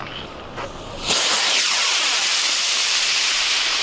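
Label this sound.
firecrackers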